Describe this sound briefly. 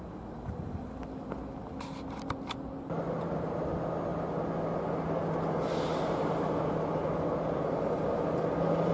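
V36 vintage diesel-hydraulic shunting locomotive running and passing with a train of old passenger coaches, its steady engine drone together with the rolling of the wheels.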